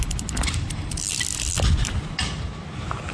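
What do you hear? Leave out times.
Spinning reel being cranked to bring in a hooked peacock bass.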